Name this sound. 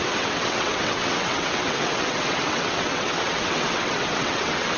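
waterfall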